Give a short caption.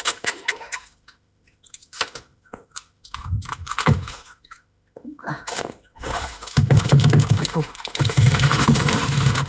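Irregular thunks and knocks of a freshly caught fish, hands and fishing line being handled against the inside of a small boat's hull while the fish is unhooked.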